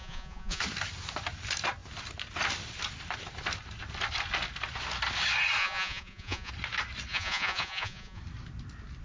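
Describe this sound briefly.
Clicking and clattering of a metal folding camp table being put together: the shock-corded leg frame snapped open and the roll-up slat top laid on and fitted. There are many short knocks and rattles.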